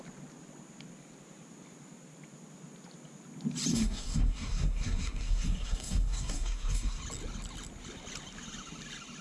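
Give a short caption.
Bumps, rubbing and low rumbling from an angler shifting about in a plastic fishing kayak while fighting a hooked redfish on a spinning rod.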